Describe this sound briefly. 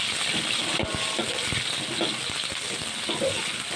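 Sliced onion frying in hot oil in a metal wok.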